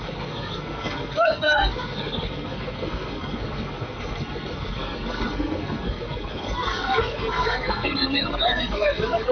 Speech > Conversation / Crowd
normal noisy conversation
In a noisy real background of a street people talking ang some juice making machine engine is making sound. This was recorded with CPPlus IP Camera with in-built mic.
ambience, ambient, field, real, recording, street